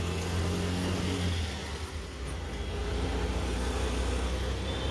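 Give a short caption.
Steady low engine hum of an auto-rickshaw on the move.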